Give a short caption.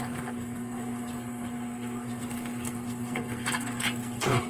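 Birds calling.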